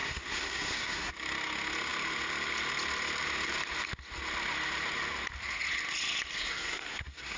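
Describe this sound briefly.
Go-kart engine heard from the kart itself while racing, running loud and continuous with its revs rising and falling through the corners.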